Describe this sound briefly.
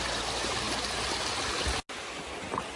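Shallow mountain river running over rocks: a steady rush of water.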